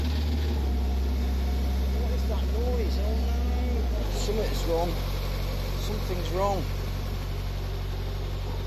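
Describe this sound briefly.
Narrowboat's inboard diesel engine running steadily under way, a loud, deep, even drone.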